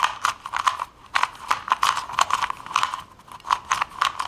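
Plastic layers of a stickerless 2x2 cube puzzle clicking as they are twisted by hand: irregular clicks, several a second, with a short pause about a second in.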